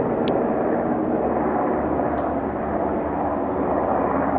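Steady drone of a low-flying military helicopter passing overhead.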